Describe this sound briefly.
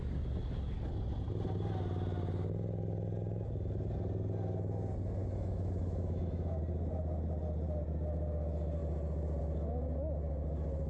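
Racing ride-on lawn mower's engine running hard, heard up close from on board the mower, loud and steady, with its pitch shifting a few times as the revs change.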